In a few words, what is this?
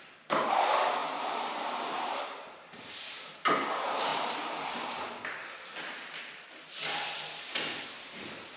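plastering trowel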